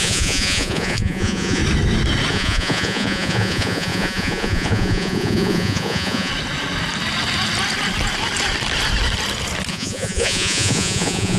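Baitcasting reel being cranked through a buzz bait retrieve, a light mechanical whir, with a sharp click about a second in and another near the end.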